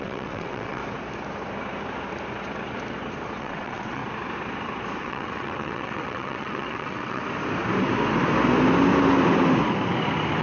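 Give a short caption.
Volvo FM 370 refuse truck's diesel engine drawing near, passing close and pulling away.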